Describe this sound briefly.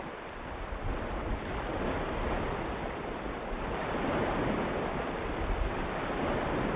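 Recorded ocean surf.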